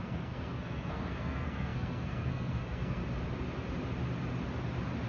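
Taiwan Railway EMU800 electric multiple unit pulling in alongside the platform: a steady low rumble and hum that grows slightly louder as it draws near, with a faint high whine from about two seconds in.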